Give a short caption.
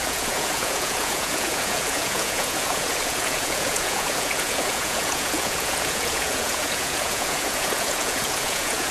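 Steady rush of splashing water from a mountain stream and waterfall: an even, bright hiss with no pauses.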